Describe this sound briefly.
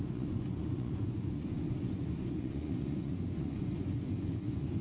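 Steady low rumble of a Boeing 777 cabin in flight on approach, engine and airflow noise heard from inside at a window seat.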